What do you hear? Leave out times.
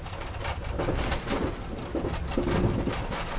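Inside an Amtrak Keystone Service passenger coach running at speed: a steady rumble of wheels on rail with rapid clicks and knocks.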